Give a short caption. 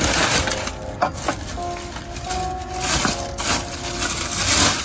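Bubble wrap and a nylon bag crinkling and rustling as a stovetop oven is unwrapped by hand.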